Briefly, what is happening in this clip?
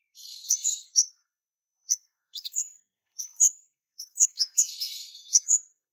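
Kemade songbird singing: runs of sharp, high 'cit' chirps, mixed with quick twittering, repeated with short pauses.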